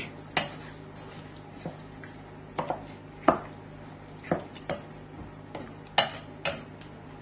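Wooden spoon stirring a wet egg and minced-meat mixture in a stainless steel mixing bowl, knocking against the bowl with a scattering of irregular taps.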